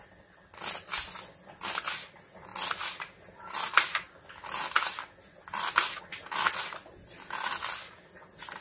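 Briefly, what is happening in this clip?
A kitchen knife dicing onion and bell peppers on a cutting board.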